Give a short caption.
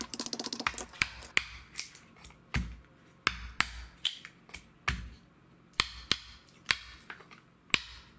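A broad-bladed knife working a birch blank on a wooden stump.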